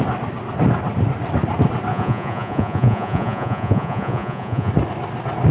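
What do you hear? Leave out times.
Passenger train running along the track, heard at an open coach door: a steady rolling rumble with frequent clicks and knocks of the wheels over the rails.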